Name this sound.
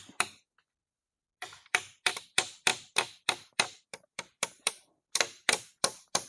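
hammer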